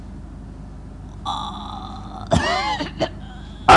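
A woman retching and gagging: a held strained vocal sound, then a wavering belch-like retch with a couple of small clicks. A short, very loud shout right at the end.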